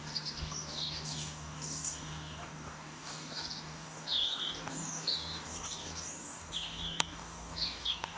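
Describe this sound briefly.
Small songbirds chirping and trilling continuously in many short overlapping calls.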